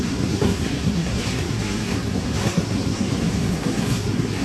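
Steady low mechanical rumble with a few faint clicks.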